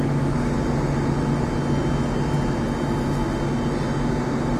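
Steady low machine hum with an even background noise, unchanging throughout.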